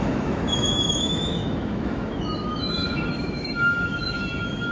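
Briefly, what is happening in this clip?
R68 subway train running on the rails with a loud, steady rushing noise.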